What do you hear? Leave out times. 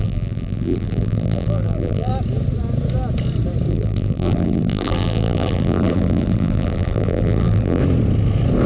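Several motocross dirt bikes revving at the starting gate, their engine pitches rising and falling against each other.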